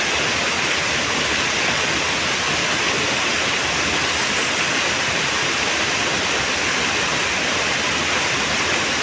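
Steady, even hiss with no distinct events.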